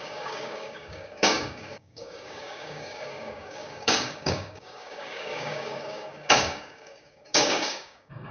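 A lightweight rubber-band-powered model airplane made of styrofoam plates knocking sharply into surfaces during test flights in a small room, five times, over a faint steady hiss.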